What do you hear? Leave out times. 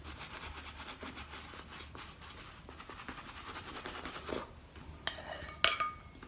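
Toothbrush packed with a baking-soda and hydrogen-peroxide paste scrubbing on teeth and gums in short spells.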